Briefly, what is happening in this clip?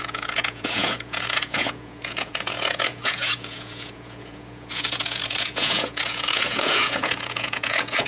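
Printed paper strips being handled, torn and cut with scissors.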